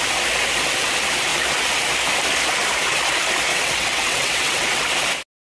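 Waterfall water rushing steadily over the rocks of a natural rock pool, an even, constant rush that cuts off abruptly about five seconds in.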